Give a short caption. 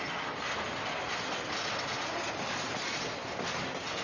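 Intermodal freight cars loaded with containers and trailers rolling past on the rails.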